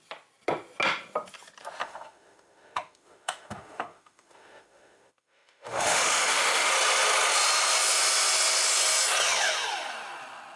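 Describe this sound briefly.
A few light knocks as a board is set against the saw.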